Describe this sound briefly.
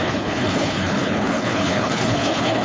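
Vintage heritage tram running past on street track: steady rumble of wheels on the rails and running gear, with a steady tone held throughout.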